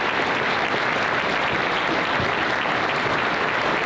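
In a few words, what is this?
applause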